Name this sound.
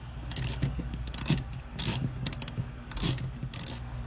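screw removal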